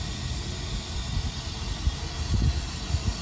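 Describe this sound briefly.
Steady rushing hiss of muddy water flooding through a LEGO sandbox town.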